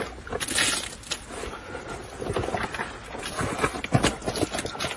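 Rustling, crinkling and scuffing of a wet waterproof wader boot being handled and pulled at, with scattered clicks. There is a louder rush of noise about a second in.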